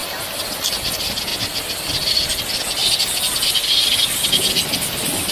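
High insect chirping with many fine rapid ticks, loudest in the middle, over the low rumble of a moving open-sided shuttle cart.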